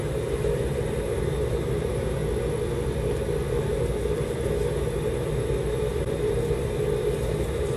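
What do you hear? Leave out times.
Steady low background hum, even throughout.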